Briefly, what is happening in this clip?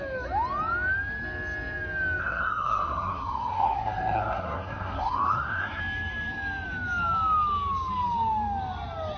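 Emergency siren sounding a slow wail: each cycle rises quickly.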